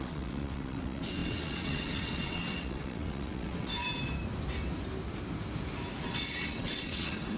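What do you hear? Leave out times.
Freight cars rolling past close by with a steady low rumble of wheels on rail.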